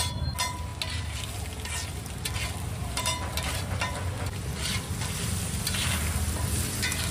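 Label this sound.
frying eggs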